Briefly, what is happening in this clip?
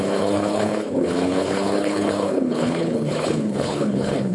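Mercury Sable wagon's engine revving hard during a front-wheel-drive burnout.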